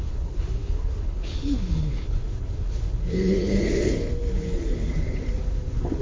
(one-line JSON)
{"title": "Unnamed Road, Louth, UK - grey seals soundscape ...", "date": "2019-12-03 11:35:00", "description": "grey seal soundscape ... mainly females and pups ... parabolic ... bird calls ... mipit ... curlew ... crow ... skylark ... pied wagtail ... redshank ... starling ... linnet ... all sorts of background noise ...", "latitude": "53.48", "longitude": "0.15", "altitude": "1", "timezone": "Europe/London"}